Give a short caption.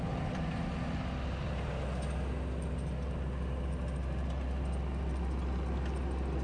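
Diesel engine of a Kubota SVL90-2 compact track loader running steadily under load as it works a Harley power rake through loose topsoil.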